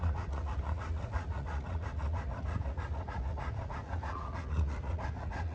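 A pregnant Boerboel panting quickly and evenly, several breaths a second.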